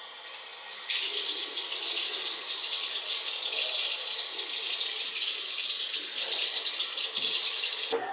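Tap running into a bathroom washbasin, water splashing as it is scooped up to wash face and hair. The flow starts sharply about half a second in and stops abruptly near the end.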